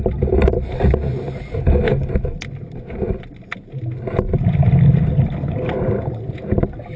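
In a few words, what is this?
scuba bubbles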